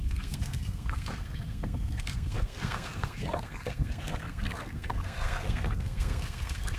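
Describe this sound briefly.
Water splashing and lapping around a canoe as it is paddled, under a steady low rumble of wind on the microphone.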